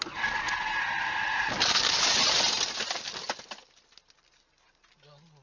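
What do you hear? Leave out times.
Car running at road speed.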